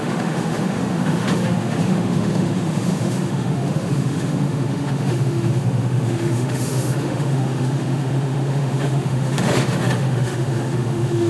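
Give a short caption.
Steady low rumble of a car driving on a paved road, heard from inside the cabin, with a few short knocks.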